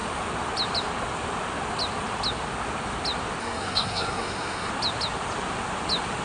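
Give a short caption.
Oriental greenfinch fledgling begging for food.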